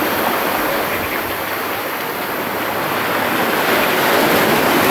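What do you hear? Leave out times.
Ocean surf washing on a rocky shore.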